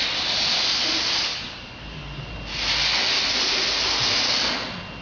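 A man blowing up a rubber balloon by mouth: two long, breathy blows, the first lasting about a second and a half, the second starting about three seconds in and lasting about two seconds.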